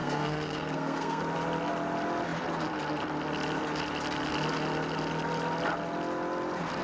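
Toyota Starlet EP82 rally car's engine heard from inside the stripped cabin, pulling hard under full throttle with its pitch climbing. Near the end comes a click and a drop in pitch at an upshift, and then it climbs again.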